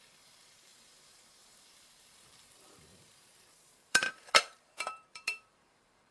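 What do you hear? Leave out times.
Butter and egg sizzling faintly in a nonstick frying pan as a crab-meat omelette cooks.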